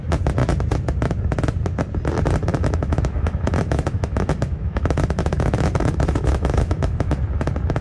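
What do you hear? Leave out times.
Aerial firework shells bursting in a rapid, unbroken barrage, one bang after another with no pause.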